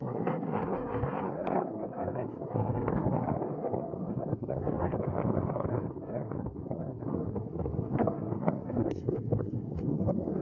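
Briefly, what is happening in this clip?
Wind buffeting the microphone in an uneven, rough rumble, with footsteps on grass and rustling.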